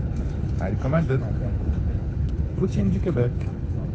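A voice speaking in short phrases over a steady low rumble of a bus's engine.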